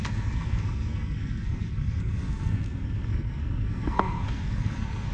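Wind rumbling steadily on an outdoor action-camera microphone, with one short, sharp click about four seconds in.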